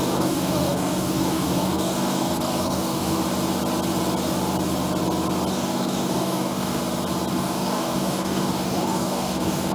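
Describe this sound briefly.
1963 Oldsmobile Jetfire's turbocharged 215 cubic-inch aluminium V8 running steadily just after starting, on its new camshaft's break-in run.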